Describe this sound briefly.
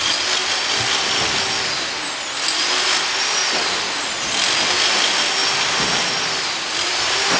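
Electric rotary hammer chiselling old plaster off a brick wall.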